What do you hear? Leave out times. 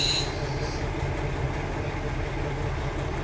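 A two-car JR Hokkaido KiHa 40 diesel railcar set creeps slowly into a siding, its diesel engines throbbing steadily. Several high-pitched metal squeals come from its running gear.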